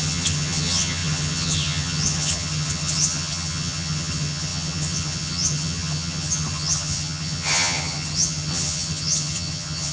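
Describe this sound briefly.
Outdoor ambience.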